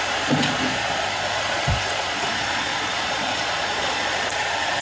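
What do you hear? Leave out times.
Small Lego plastic pieces pressed together by hand.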